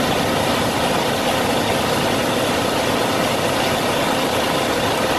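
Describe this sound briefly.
Iveco Hi-Way truck's Euro 6 diesel engine being remote-started.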